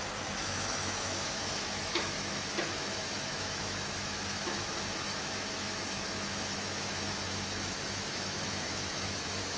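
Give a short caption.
Automatic carpet overlock machine running as it serges a carpet edge with binding tape: a steady mechanical whir over a low motor hum.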